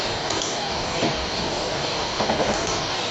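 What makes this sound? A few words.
computer mouse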